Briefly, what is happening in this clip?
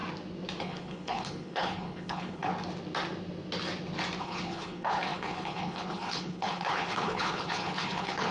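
Metal fork clinking and scraping against a ceramic bowl while an egg is beaten into creamed butter and sugar.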